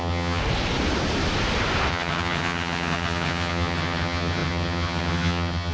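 Ocean surf breaking and washing up a sandy beach, swelling from about half a second in and easing near the end, with wind buffeting the microphone.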